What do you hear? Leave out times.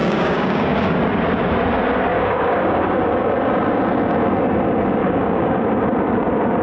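A Eurofighter Typhoon's twin EJ200 turbofans passing overhead and heading away.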